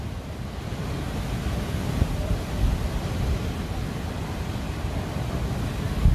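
Strong cyclone wind blowing, a steady rushing noise with low buffeting on the phone's microphone, gusting harder near the end.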